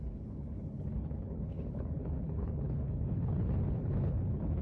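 GSLV Mark II rocket's launch rumble during ascent: a low, steady rumble that grows slowly louder, then eases off near the end.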